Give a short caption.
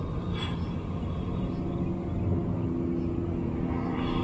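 Wind noise on the camera microphone: a steady low rumble.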